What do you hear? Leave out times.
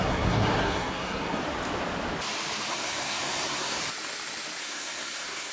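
Waterfall cascading into a plunge pool, a loud, steady rush of water.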